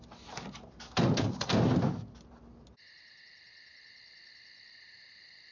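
Two loud knocks, like a door shutting, about one and a half seconds in. The sound then cuts abruptly to a steady, evenly pulsing high chirring of night insects such as crickets.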